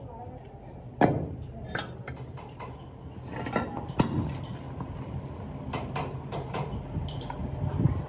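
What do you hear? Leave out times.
Hammer striking a cast-iron pump housing.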